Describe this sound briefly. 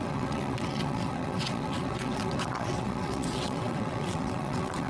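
Paperback picture book being opened and its page turned by hand: scattered soft paper rustles and light taps, over a faint steady room hum.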